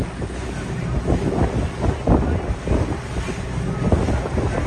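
Wind buffeting the microphone aboard a moving boat, in uneven gusts, over the wash of sea water and a low steady hum underneath.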